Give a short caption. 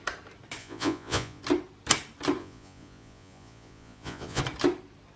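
Hermes 2000 manual typewriter being typed on: irregular runs of sharp key strikes with short pauses between them.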